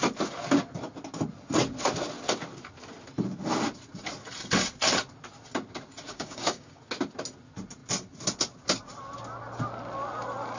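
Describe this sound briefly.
Water-damaged wood paneling and trim being torn out by hand inside an old motorhome: an irregular run of sharp cracks, snaps, knocks and scrapes as pieces are pried loose.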